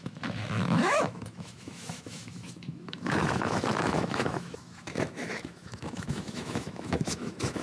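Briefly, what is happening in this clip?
Close-up handling of a zippered hard-shell suitcase and clothes being packed: irregular rustling, scraping and zipper sounds.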